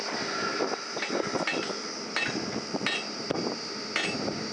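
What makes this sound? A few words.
drilling rig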